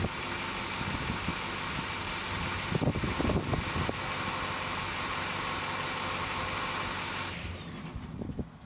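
2005 Chevrolet Duramax 6.6 L turbo-diesel V8 idling cold from the tailpipe after a winter cold start: a steady running sound with a hiss over it. Near the end the sound drops away sharply and the engine noise falls off.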